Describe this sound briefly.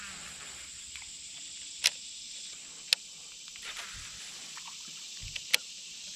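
Steady high hum of insects in woodland by the water, broken by a dozen or so sharp single clicks.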